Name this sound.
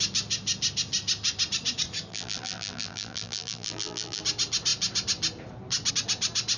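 spiderhunter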